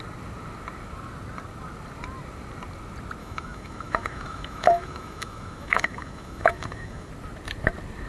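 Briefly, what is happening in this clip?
Small waves slapping against a waterproof camera housing at the water surface.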